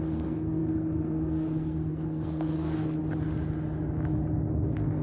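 A steady low mechanical hum, one unchanging pitch with its overtone, over a low rumble. A few faint clicks come through in the second half.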